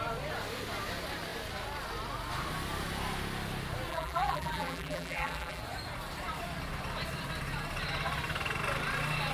龜山區中和南路, Taoyuan City - traditional markets
Traditional market, vendors peddling, traffic sound